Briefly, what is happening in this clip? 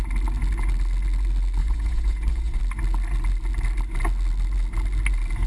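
Wind buffeting a GoPro's microphone during a mountain bike ride, a loud steady low rumble.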